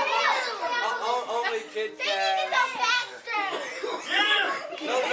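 Overlapping voices: several people talking and calling out over one another, crowd chatter with no single clear speaker.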